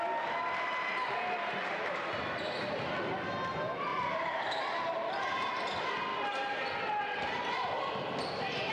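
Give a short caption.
A basketball bouncing on a hardwood gym floor during live play, with many voices calling and shouting throughout, echoing in the gym.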